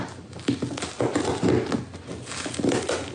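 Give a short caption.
A dull knife stabbing and sawing through thick layers of plastic packing tape on a box, the tape giving irregular crackles and rips in clusters.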